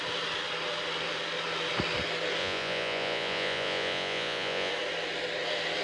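Handheld hair dryer running steadily with a low hum, blowing on a wet puppy's fur.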